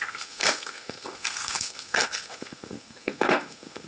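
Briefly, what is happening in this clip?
Paper sheets and glossy magazines being shuffled and handled on a desk.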